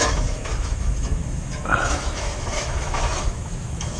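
Wind rumbling on the microphone, with faint rustling and light handling noise.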